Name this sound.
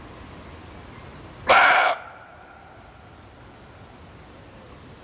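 muntjac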